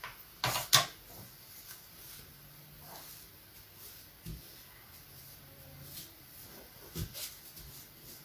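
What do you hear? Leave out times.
A paintbrush being rubbed and wiped to clean the paint off it.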